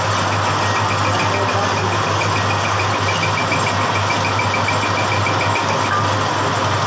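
Metal-working lathe running with a steady motor hum, and a rapid, regular ticking through the first two-thirds. A single sharp click comes about five and a half seconds in.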